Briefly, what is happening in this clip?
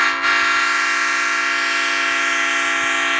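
A 3D-printed PETG copy of a Nathan Airchime P5 train horn with bells 1, 2, 3, 4a and 5, sounding its five-note chord on 120 psi air.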